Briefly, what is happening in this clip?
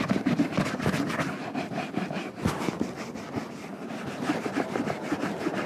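Small brush with big bristles scrubbing dust and dirt off the welt of a leather boot: a continuous scratchy rubbing of quick back-and-forth strokes, with an occasional sharper knock.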